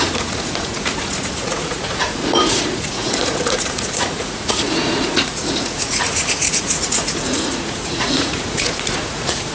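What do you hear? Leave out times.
Chopped chives sprinkled by hand onto oiled, rolled-out dough: faint scattered pattering and small ticks as the pieces land and the fingers rub them loose.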